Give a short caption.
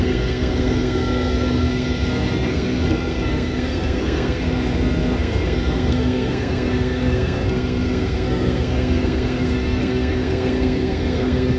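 Jet airliner engines heard from inside the passenger cabin: a steady drone with a few constant humming and whining tones over it.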